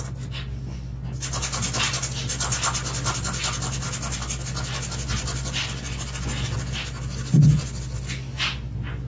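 A pen-like drawing tool rubbing and scratching on paper in quick, short strokes, working charcoal shading. A single low thump about seven and a half seconds in, under a faint steady low hum.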